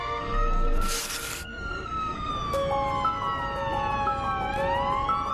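Emergency-vehicle sirens: a slow wail rising and falling in pitch, with a stepped two-tone siren joining about two and a half seconds in. A short burst of noise about half a second in is the loudest moment.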